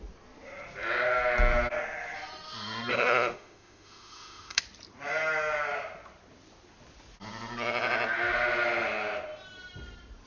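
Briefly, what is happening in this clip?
Sheep bleating over and over, ewes and their newborn lambs, deeper ewe calls mixed with higher lamb calls, each with a quavering tone.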